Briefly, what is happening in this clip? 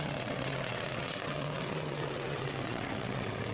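Diesel-electric locomotive hauling a passenger train past: its engine drones steadily.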